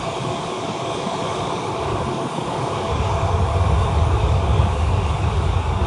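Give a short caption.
Jet airliners' engines running as the planes move along the runway and taxiway.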